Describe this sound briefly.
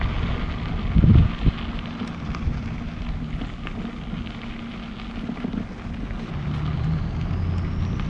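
Wind buffeting the microphone of a camera on a moving bicycle, mixed with the crackle and rumble of tyres rolling over a gravel trail.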